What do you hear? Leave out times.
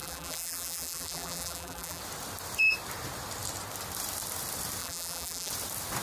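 Soft crackling: scattered clicks and pops over a steady hiss.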